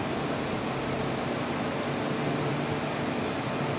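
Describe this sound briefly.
Inside an MTR M-Train electric multiple unit: steady running noise with a low hum as the train slows into a station.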